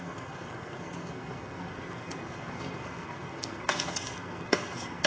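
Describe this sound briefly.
Metal utensils clinking and scraping against a kadhai as chopped potatoes and pointed gourd are tipped from a metal dish into boiling masala water.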